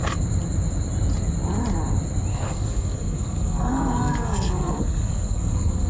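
Domestic cats meowing: a couple of short mews about two seconds in, then a longer, louder meow around four seconds in.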